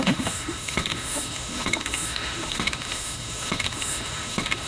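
Bicycle floor pump worked in steady strokes, a sharp click about once a second, pumping air into a 2-liter water rocket to build launch pressure.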